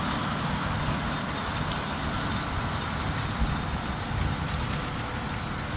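Valtra tractor engine running steadily as it pulls a Claas Liner 3100 twin-rotor rake through cut grass, rowing it up; the sound eases off slightly as the tractor moves away.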